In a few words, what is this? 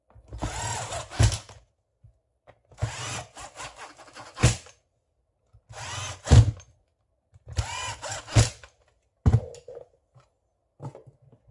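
power tool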